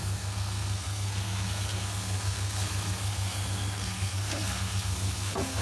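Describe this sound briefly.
Lentils (daal mash) frying on high flame in a non-stick pan with a steady sizzle, a spatula scraping and turning them now and then. A steady low hum runs underneath.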